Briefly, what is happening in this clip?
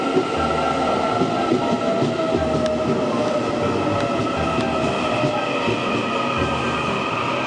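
Taiwan Railways EMU800 electric commuter train pulling out of a station platform, its traction motors whining in several tones that slowly glide in pitch as it gathers speed, over the rumble and rattle of the wheels on the rails.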